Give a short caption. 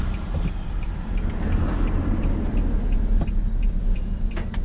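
A Nissan cargo van driving along a street, heard from inside the cab: a steady low rumble of engine and road noise.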